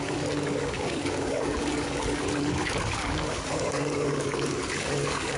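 Aiper cordless robotic pool cleaner running in shallow water, a steady motor hum under the splash and churn of the water it pumps up off its top. The splashing grows louder near the end.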